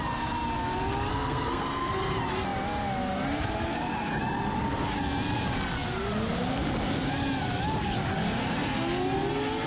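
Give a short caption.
Two drift cars, a Mazda RX-7 FC and a Nissan S-chassis, drifting in tandem.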